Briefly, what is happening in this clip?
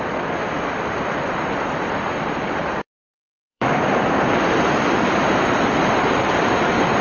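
A fast, shallow stream rushing over boulders, a steady rush of water.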